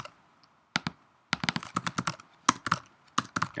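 Typing on a computer keyboard: irregular single keystrokes, a pause of about a second, then a quicker run of keys.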